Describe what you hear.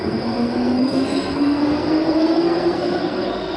Soundscapes > Urban
tram moving near station
rail, tram, tramway